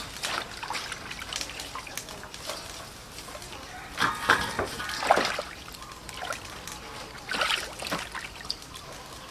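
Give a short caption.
Hands swishing lemongrass, chillies, limes and kaffir lime leaves in a stainless steel bowl of water.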